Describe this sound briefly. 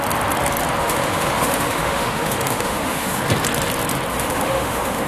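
Flames burning across a paint-splattered canvas, a steady rushing with fine crackling, under a faint steady hum that slowly drops in pitch.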